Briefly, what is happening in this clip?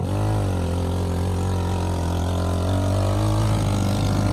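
Honda Cub motorcycle's small single-cylinder engine revving in uneven bursts while being ridden slowly over river-bed rocks, with clattering.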